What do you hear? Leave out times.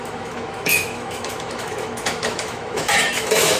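Kitchen handling noises.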